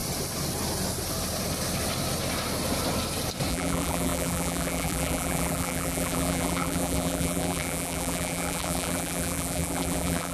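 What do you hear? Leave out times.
Tractor-driven corn thresher running steadily as cobs are fed in: a constant low engine drone under a loud hiss of husks and straw being blown out.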